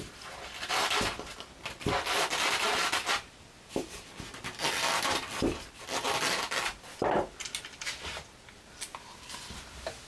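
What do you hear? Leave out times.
Handling noise as a rotary tool with a router base and its cord are moved about and set against a surfboard: scattered knocks, rubs and scrapes.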